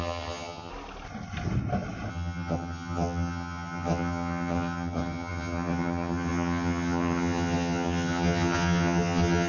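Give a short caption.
Running water trickling over stones with a couple of faint bird chirps.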